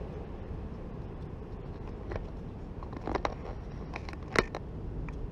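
Steady low outdoor street background noise with a few sharp clicks, the loudest a little under four and a half seconds in.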